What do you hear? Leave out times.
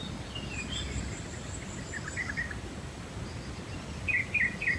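Birds calling faintly over quiet background noise: a thin high trill and a few falling chirps.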